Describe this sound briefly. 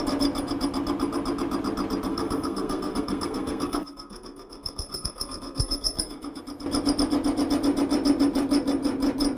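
Holzmann ED 750 FDQ metal lathe running while a parting tool is fed into a stainless-steel sleeve.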